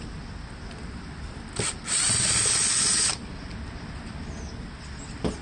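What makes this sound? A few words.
power drill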